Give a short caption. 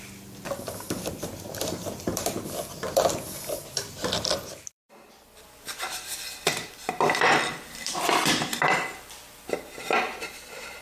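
Wooden workpieces being handled on a workbench.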